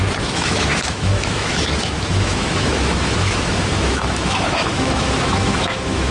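Hands handling an iPhone box's contents: paper packaging crinkling and rustling, with scattered light clicks and taps, the sharpest about a second before the end as the coiled charging cable is lifted from the box's paper tray.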